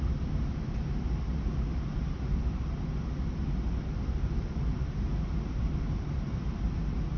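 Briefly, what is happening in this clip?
Commuter train horn sounding the grade-crossing pattern: two long blasts, a short one and a final long one, a multi-note chord heard from inside a passenger car. Under it the steady rumble of the train's wheels on the rails at speed runs on after the horn stops.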